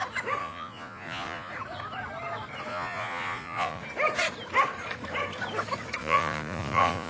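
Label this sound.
chickens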